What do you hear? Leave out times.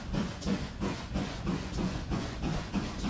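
Steam locomotive Wightwick Hall, a GWR 4-6-0 Modified Hall, chuffing as it pulls away, heard from the carriage just behind its tender.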